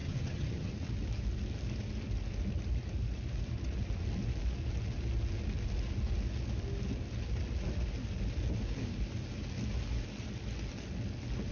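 Steady cabin noise of a Toyota Celsior driving on a rain-soaked road: a low road rumble with the hiss of tyres and spray on wet pavement and rain on the car.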